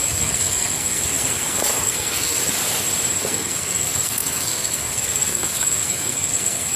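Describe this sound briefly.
Steady high-pitched drone of insects, with a few faint clicks.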